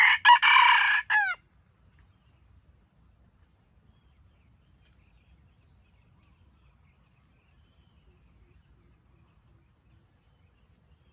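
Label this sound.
rooster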